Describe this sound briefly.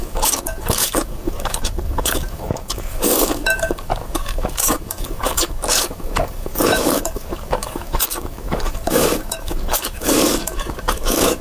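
Close-up slurping and chewing of noodles in spicy broth, in repeated sudden wet bursts, with chopsticks scraping and clinking against the bowl.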